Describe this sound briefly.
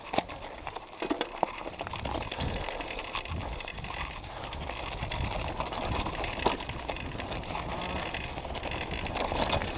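Mountain bike tyres rolling over loose gravel on a downhill track, with the bike rattling and clicking over stones.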